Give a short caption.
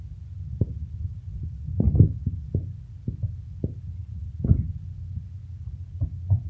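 Hands kneading and pressing a lump of slime on a tabletop: irregular dull thumps and soft squishes, over a steady low rumble.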